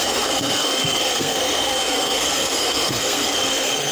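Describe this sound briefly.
Electric hand mixer running steadily at speed, its beaters whipping egg whites and brown sugar toward soft peaks.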